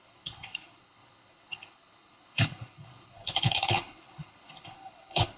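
Computer keyboard being typed on: a few faint scattered keystrokes, then a quick run of key clicks a little past the middle.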